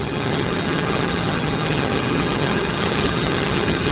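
Mori Seiki ZL-25 CNC lathe running: a steady machine hum and hiss with a constant mid-pitched tone, fading in over the first half second.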